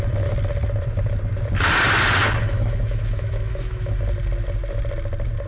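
Military helicopter cockpit noise in low flight: a steady low rotor and engine drone with a faint steady turbine whine and a fast regular beat, broken about two seconds in by a loud rushing burst lasting under a second.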